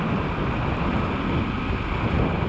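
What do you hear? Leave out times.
Wind buffeting the microphone of an electric scooter ridden at speed, over road rumble from the tyres and motors. It grows a little louder through the run.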